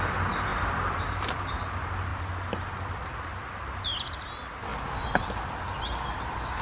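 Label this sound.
birds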